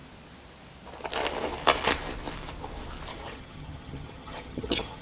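Biting into a s'more of flaky pastry biscuit and toasted marshmallow: a cluster of crisp crunches about a second in, then softer crackly chewing with a few clicks.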